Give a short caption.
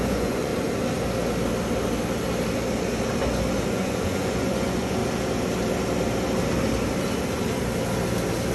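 Steady diesel engine drone of a volumetric concrete truck and a Reed B50 trailer-mounted concrete pump running together, while the truck's mixing auger feeds fresh concrete into the pump's hopper.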